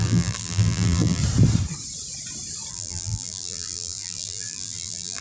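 A single sharp air rifle shot about half a second in, over low rumbling noise on the microphone. The rumble stops suddenly about two seconds in, leaving a steady faint hiss.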